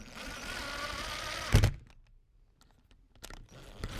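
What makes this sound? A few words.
power drill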